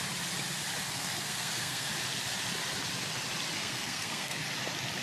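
Steady, even hiss of water from a pond spray fountain splashing down onto the water.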